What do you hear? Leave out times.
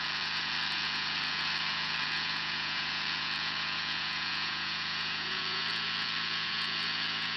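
Garden tractor engine running steadily while it drives a rear-mounted tiller through the soil, slowly getting quieter as it moves away.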